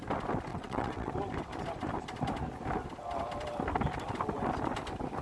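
Open golf cart rolling along a paved path: a steady rumble of tyres on paving stones, with many small rattles and clicks from the cart body.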